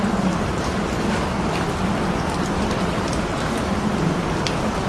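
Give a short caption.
Steady rain falling, an even hiss with scattered sharp drop clicks.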